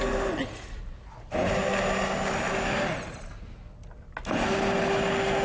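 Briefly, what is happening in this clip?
Electric blender running through hot butternut squash soup. It runs briefly, stops, runs again and stops again.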